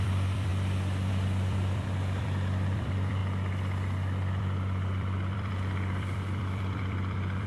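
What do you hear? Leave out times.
A steady low hum under a faint hiss, unchanging throughout.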